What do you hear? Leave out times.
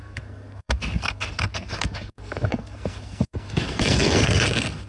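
Handmade paper bag being torn open across the top.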